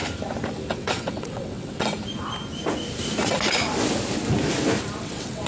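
A few scattered clicks and taps with faint rustling, the loudest cluster about three seconds in: handling noise from the phone that is recording, as it is touched and adjusted.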